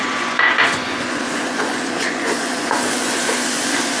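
Wooden spoon stirring a pan of ground beef and pork filling as water goes into the hot pan, which sizzles with a steady hiss. Two sharp knocks or splashes stand out about half a second in.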